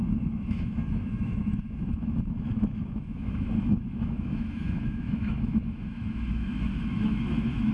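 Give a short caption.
Siemens-Duewag Sheffield Supertram passing close by at low speed: a steady low rumble of its motors and steel wheels on the street rails.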